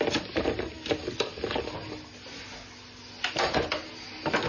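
Strawberries being dropped by hand into a plastic colander: a series of soft, uneven knocks and taps, with a louder cluster about three and a half seconds in and more near the end.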